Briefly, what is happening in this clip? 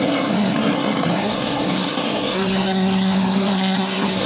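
Ski boat's engine running steadily at towing speed, a constant drone, over the hiss of spray kicked up by a barefoot water skier on the water.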